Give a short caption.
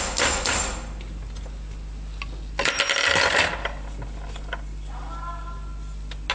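Hand tools and metal at a workbench.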